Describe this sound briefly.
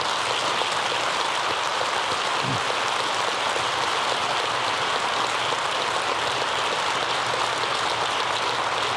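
Audience applauding.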